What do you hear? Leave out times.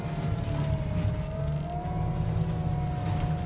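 Forestry mulcher running, heard from the operator's cab.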